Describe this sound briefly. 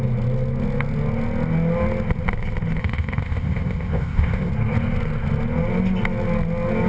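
Opel Astra GSi rally car's four-cylinder engine heard from inside the cabin.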